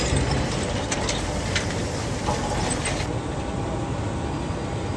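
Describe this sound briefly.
Eurostar TGV high-speed trainset (PBA and PBKA units coupled) rolling slowly along a station platform: a low rumble of the wheels with a few faint wheel squeals and short clicks.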